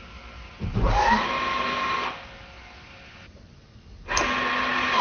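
Electric parking brake caliper motor whirring twice, once in each direction as the brake is applied and released. The first run is about a second and a half long and rises to a steady whine. The second starts with a click and drops in pitch as it winds down.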